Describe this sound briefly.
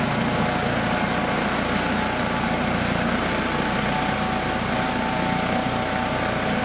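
Eurocopter EC 155 helicopter running on the ground with its rotor turning: a steady, high-pitched whine from its twin turboshaft engines over the rotor and engine noise.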